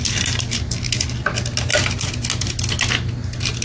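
Plastic parts of a Transformers Generations Skullgrin action figure clicking and clacking as they are rotated and pushed into place: a scattering of light, irregular clicks over a faint steady low hum.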